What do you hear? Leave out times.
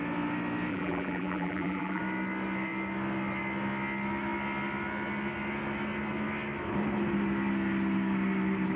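Stock-car V8 engines at racing speed.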